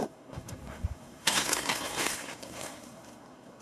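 Crisp rustling and crinkling of a printed brasso saree being unfolded and spread out by hand, with a louder swish of the cloth about one and a half seconds in that fades away.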